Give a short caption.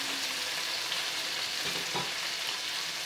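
Raw shrimp, onion and carrot frying in a pan: a steady sizzle that slowly eases off, with the spatula knocking and scraping against the pan as the food is stirred.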